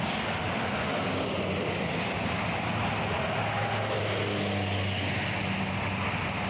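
Highway traffic rushing past, with a bus driving by close, its engine hum swelling about halfway through over a steady roar of tyres and wind.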